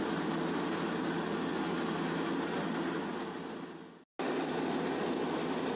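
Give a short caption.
Borewell drilling rig running loud and steady while water and slurry blow out of the bore.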